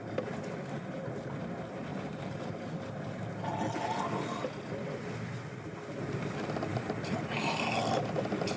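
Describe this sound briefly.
Escort boat's engine running steadily, under a haze of wind and water noise.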